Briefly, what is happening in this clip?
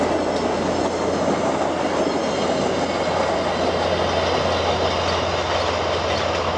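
VIA Rail passenger train led by an F40PH-2 diesel locomotive running past close by, a steady low engine hum under the noise of the coaches' wheels clicking and rumbling on the rails.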